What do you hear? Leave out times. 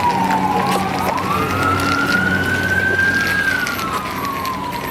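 Fire engine siren wailing in a slow glide down, back up, and down again, over a low engine drone beneath.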